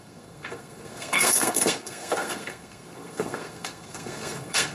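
Small master-cylinder parts being handled on a workbench: light clicks and rustling, with a louder rustle about one and a half seconds in and a sharp click near the end.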